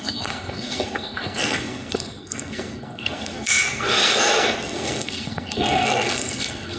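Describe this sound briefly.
Close-miked eating sounds of a man eating pork and rice with his hand: chewing and wet mouth clicks.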